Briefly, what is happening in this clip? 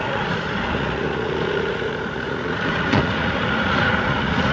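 Car engine running as the car drives slowly over rough ground.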